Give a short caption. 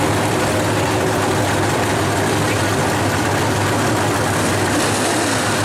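A pack of IMCA Northern SportMod dirt-track race cars with V8 engines running around the oval together, a steady, continuous engine noise.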